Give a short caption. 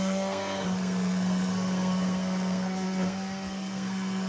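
Oscillating multi-tool cutting through plywood: a loud, steady buzzing whine.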